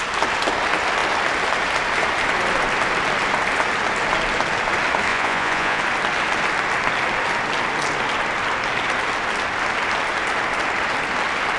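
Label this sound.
audience applause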